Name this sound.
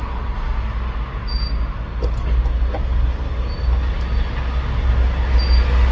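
rumble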